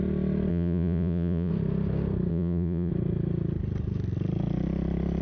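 A 250 cc enduro motorcycle engine running under steady throttle on a snowy trail. The revs drop briefly about four seconds in as the throttle eases, then pick back up.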